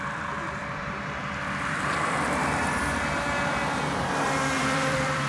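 VEGA FPV flying-wing drone's propeller whining as the plane flies low past. It grows louder about halfway through, with several pitches held together, and drops slightly in pitch near the end as it goes by.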